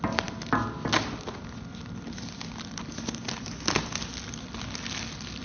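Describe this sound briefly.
Cardboard iPad mini retail box being handled and its paper packaging torn open by hand: irregular tearing, crinkling and scraping.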